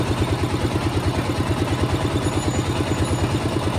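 Small engine driving a sugarcane juice roller press, idling with a steady, fast, even beat.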